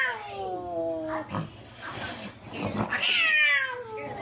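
Domestic cat yowling in long drawn-out calls that slide down in pitch: one trails off about one and a half seconds in, a second call rises and falls from about three seconds in, and a third begins right at the end.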